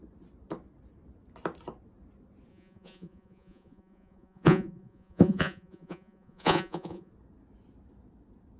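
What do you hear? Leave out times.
Resin pen blanks and a plastic centre finder/punch being handled on a paper-covered bench.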